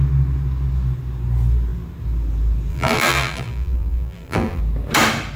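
Door lock of a Nissan Patrol Y60's rear barn door latching on its striker as the door is swung shut: two loud metallic clunks about two seconds apart, with a lighter click just before the second. A low steady hum underneath stops at the second clunk.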